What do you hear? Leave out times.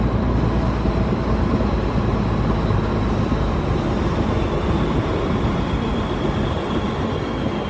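Steady rumble of engine and road noise inside a moving car's cabin, with a faint whine that rises and falls in pitch.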